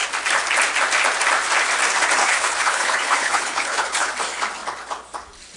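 Audience applauding at the end of a speech: many hands clapping at once, thinning out and dying away about four and a half seconds in.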